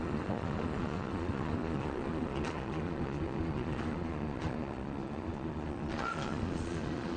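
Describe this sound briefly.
Freight train of tank and container wagons rolling past with a loud, steady rumble of wheels on rail.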